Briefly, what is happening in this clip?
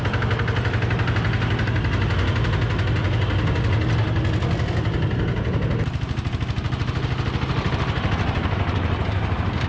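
Old rubber-tracked crawler carrier driving through snow, its engine running under load with a rapid, even firing clatter.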